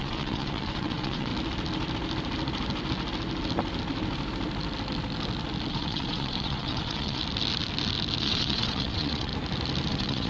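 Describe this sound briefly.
Motorcycle engine running at cruising speed, with wind rushing over the bike-mounted microphone.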